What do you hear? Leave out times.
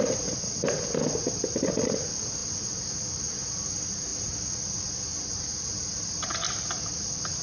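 Steady high-pitched chorus of insects. Over it come a few light clinks and taps of bolts being fitted by hand into an engine's timing cover.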